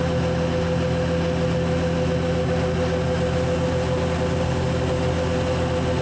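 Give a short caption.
Steady hum of running ship's deck machinery: a constant mid-pitched tone over a low drone, with no change in pitch or loudness.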